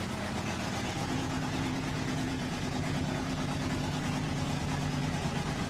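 Bigfoot 5 monster truck's engine running with a steady low note as the truck rolls slowly forward.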